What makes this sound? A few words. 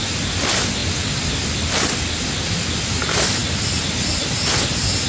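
insects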